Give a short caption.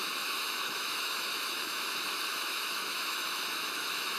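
MSR Pocket Rocket gas canister stove burning steadily under a titanium pot: an even, unbroken hiss, with the valve not turned up to full flame.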